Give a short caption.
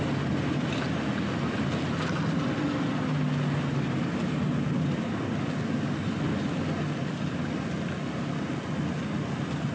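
Lorry's diesel engine running while driving, with steady road noise. The engine note strengthens and eases several times.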